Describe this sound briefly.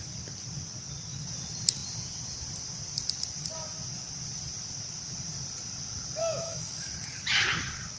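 Steady high-pitched drone of an insect chorus in tropical forest.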